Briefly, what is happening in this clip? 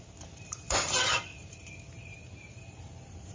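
Metal ladle clinking and knocking against a stainless steel pot and a ceramic bowl in scattered single strikes as cooked prawns are ladled out of broth.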